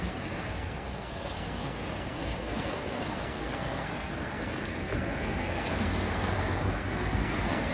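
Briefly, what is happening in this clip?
Sea waves washing against a rocky sea wall.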